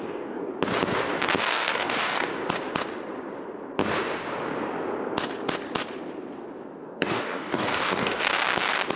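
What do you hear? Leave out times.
Firework cake (battery) firing a sequence of shots.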